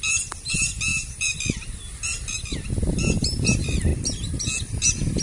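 Birds calling over rice paddies: short, sharp calls repeated about two or three times a second. A low rumbling noise joins about halfway through.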